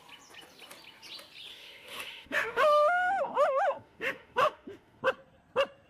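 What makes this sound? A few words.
dog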